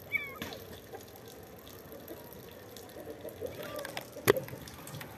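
A newborn kitten trapped between two walls gives a thin, high mew that falls in pitch, about half a second in, with fainter cries later. A sharp knock about four and a half seconds in is the loudest sound.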